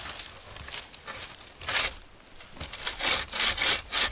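Bow saw cutting a shallow notch into a birch pole: a handful of short strokes with pauses between them.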